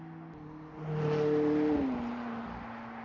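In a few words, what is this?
sports car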